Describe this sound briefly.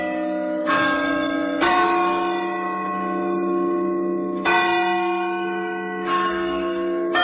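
Church tower bells from a ring of ten, chiming a slow tune: about eight single strokes at uneven spacing, on bells of different pitch. Each note hums on and overlaps the next.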